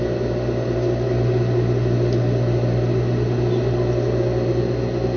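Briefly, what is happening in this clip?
Steady low electric hum of a running appliance or motor, with a few faint ticks as fabric and pins are handled.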